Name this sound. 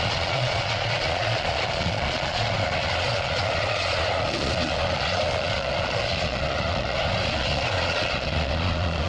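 jet engine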